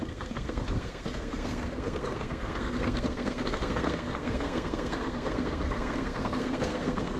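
Mountain bike rolling over a rough, loose trail: a steady crunch of tyres on gravel and stones, with constant small clicks and rattles from the bike.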